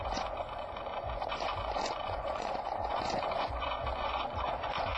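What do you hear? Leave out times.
Continuous jittery rattling and scraping from a mounted camera jolting along a rough dirt lane.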